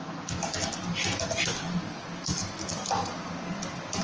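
Computer keyboard keys clicking as a short command is typed, about a dozen keystrokes in uneven bursts.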